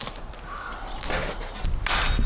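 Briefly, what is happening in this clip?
Meat cleaver chopping through raw meat and bone on a wooden stump.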